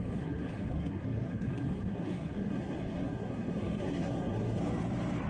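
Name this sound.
hammer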